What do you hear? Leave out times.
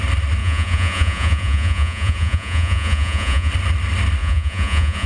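Motorcycle riding at steady speed: a loud, unbroken rush of wind on the bike-mounted microphone with the engine running underneath, deep rumble and no changes in pace.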